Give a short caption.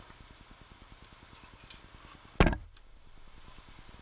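DeWalt DW788 scroll saw running with a Flying Dutchman No. 5 reverse-tooth blade cutting through a wooden workpiece, a steady rapid mechanical chatter.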